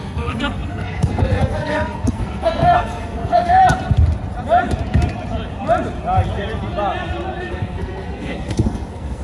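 Short, scattered shouts and calls from players on a five-a-side football pitch, with a few sharp thuds of the football being kicked.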